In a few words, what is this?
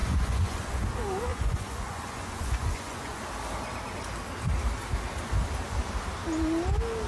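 cat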